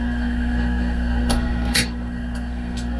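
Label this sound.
tire chain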